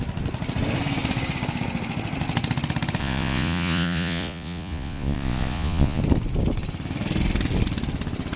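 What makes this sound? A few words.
motorcycle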